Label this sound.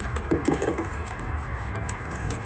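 dog footsteps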